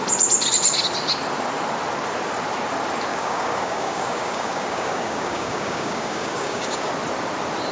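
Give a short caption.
A bird calling repeatedly.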